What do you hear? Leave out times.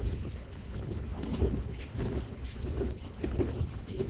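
Wind buffeting the microphone over water lapping and sloshing against a floating plastic pontoon dock, with scattered small knocks.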